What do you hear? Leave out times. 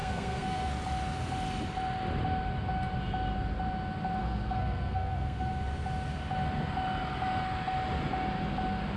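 Railway level-crossing warning alarm sounding one steady high tone without a break, over the low rumble of waiting motorcycles and road traffic while the crossing is closed for an approaching train.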